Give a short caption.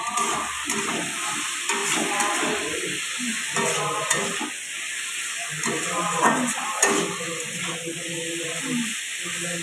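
Spiced potato chunks sizzling in oil in a steel kadai while a flat metal spatula stirs them and scrapes and clinks irregularly against the pan, the masala being sautéed.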